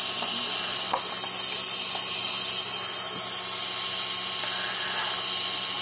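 MFJ-4275MV 75-amp switching power supply sizzling steadily from inside, a high hiss like eggs frying, which the owner puts down to a bad filter capacitor. A single sharp click about a second in.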